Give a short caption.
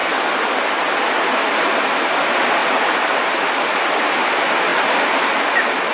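Heavy rain pouring down through palm fronds and tree foliage: a dense, steady hiss of rainfall.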